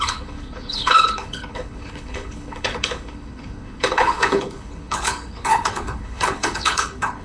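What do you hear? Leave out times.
Scattered small clicks, taps and scrapes of a screwdriver and a vacuum cleaner's plastic switch housing being handled during a repair.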